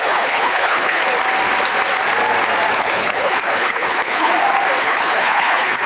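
Concert audience applauding, with cheers and whoops rising and falling over the clapping.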